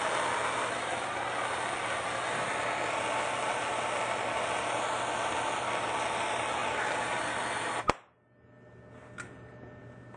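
A gas plumbing torch burning with a loud, steady hiss, shut off with a sharp click near the end. A few faint clicks follow.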